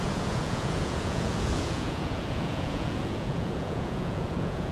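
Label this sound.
stream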